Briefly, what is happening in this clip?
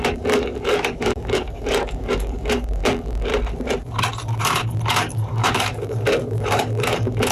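Close-up mouth sounds of a person chewing dry sawn chalk.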